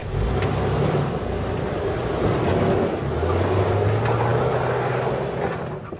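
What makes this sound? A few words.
car engine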